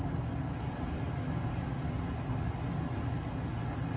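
Steady low background rumble with no other events.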